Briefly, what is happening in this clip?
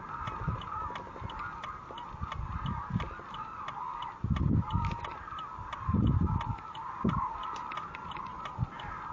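A large flock of hooded cranes calling all at once: a steady, dense chorus of honking calls with no pause.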